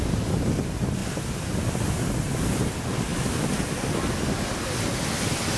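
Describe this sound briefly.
Sea surf surging over seaweed-covered rocks and churning into foam, a steady loud rushing of water, with wind buffeting the microphone.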